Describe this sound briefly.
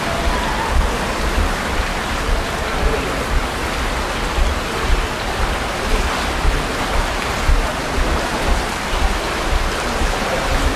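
Steady rush of running water in Cheonggyecheon, the walled stream channel, with gusts of wind rumbling on the microphone.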